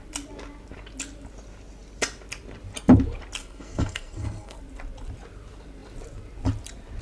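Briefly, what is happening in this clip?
Close-miked eating sounds: a person biting and chewing chicken and biryani rice eaten by hand, with many short wet clicks and smacks of the mouth.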